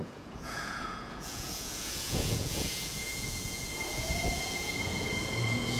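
Keikyu electric train pulling away from the platform, its motors whining and rising steadily in pitch as it gathers speed, over steady high electrical tones.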